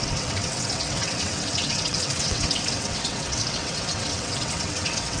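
Chopped vegetables frying in hot oil in a wok: a steady sizzle with fine, rapid crackles.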